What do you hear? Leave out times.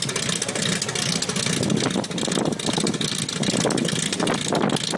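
Engine of a WWI Albatros D.Va biplane running on the ground, uneven.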